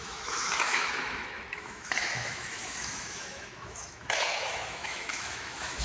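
Ice hockey skates scraping and hissing on the ice, with two sharp cracks of stick and puck, about two and a half and nearly four and a half seconds in, that ring on in the rink.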